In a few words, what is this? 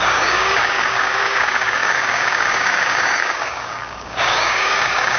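power tool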